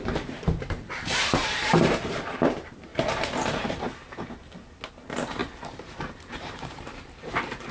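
Handling noise of a white background sheet being fitted inside a fabric light box tent and pressed onto Velcro tabs: rustling of sheet and fabric, with a few sharp taps a couple of seconds in.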